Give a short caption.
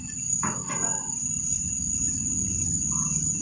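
A steady high-pitched whine like an insect's runs under a low rumble, with a few scattered clicks and knocks from hand work inside an opened car door.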